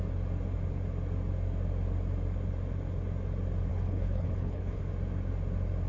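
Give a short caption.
Trains at a station.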